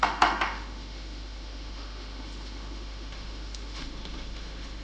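Three quick sharp knocks in the first second, from the plastic bottle being handled against the wooden table, followed by a steady low hum with faint handling rustle.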